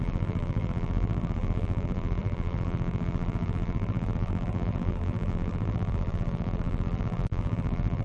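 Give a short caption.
Honda Clubman motorcycle engine running steadily while riding, with road and wind noise.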